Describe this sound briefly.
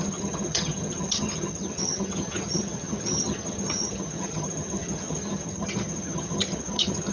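Hands handling food and dishes, mixing rice and curry by hand: scattered soft clicks, taps and squelches, a few sharper clicks among them. Under them runs a steady high-pitched drone with a faint low hum.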